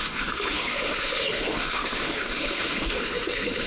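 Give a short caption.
Water running and trickling steadily, with small clicks and knocks throughout.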